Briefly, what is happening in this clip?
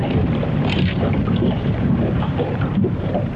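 A boat motor running steadily at trolling speed, a low even hum, with wind buffeting the microphone. Scattered short clicks and knocks of handling sound over it.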